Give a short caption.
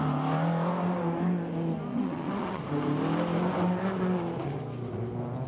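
Classic rally car engines revving hard on a dirt stage, the pitch climbing and dropping again and again through gear changes and lifts off the throttle.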